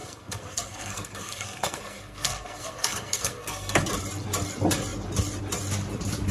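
Wire whisk stirring milk in a stainless steel saucepan, its wires ticking and scraping irregularly against the side and bottom of the pan.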